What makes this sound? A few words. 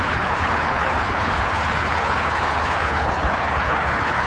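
road traffic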